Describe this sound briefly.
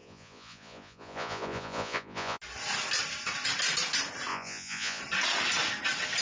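Rolling pin rolled back and forth over crumbly besan (gram flour) mixture on a hard surface, crushing the lumps: a gritty rasping with sharp knocks and clatters.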